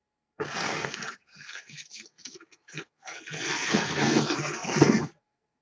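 Louet Classic drum carder being hand-cranked as wool fibre is fed through, the carding cloth rasping. There are two longer spells of scratchy noise with short broken scrapes between them.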